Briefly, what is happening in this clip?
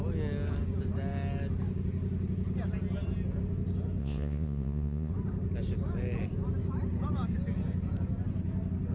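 A car engine idling steadily with an even low hum, with voices of people talking around it.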